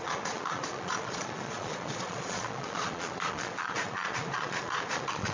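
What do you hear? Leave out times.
Scissors snipping through a folded sheet of A4 paper along the fold.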